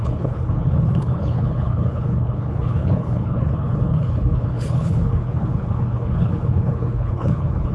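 Ragdoll mother cat purring steadily while nursing her newborn kittens, a low continuous rumble with a few faint clicks over it.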